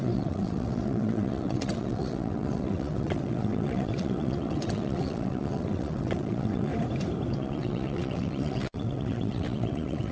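Steady low outdoor background rumble with faint scattered clicks and faint high chirps; the sound cuts out for an instant about nine seconds in.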